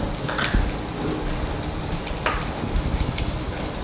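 Chopped vegetables frying in a steel kadai over a gas flame: a steady sizzle, with a few short clicks as a spoon touches the pan.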